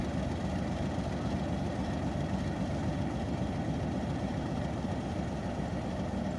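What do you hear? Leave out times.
Pakistan Railways HBU-20 diesel-electric locomotive's engine idling with a steady low rumble while the locomotive is turned on a hand-pushed turntable.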